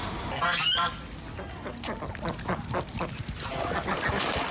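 Domestic ducks quacking: one loud call about a second in, then more scattered calls.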